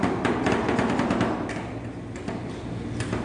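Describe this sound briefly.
Two metal spatulas chopping rapidly against the steel cold plate of a rolled ice cream machine, mashing berries into the freezing cream base, in bouts of fast tapping with short pauses.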